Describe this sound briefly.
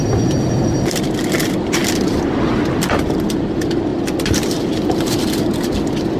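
Cut flowers being conditioned by hand: light rustling and scraping of stems and leaves.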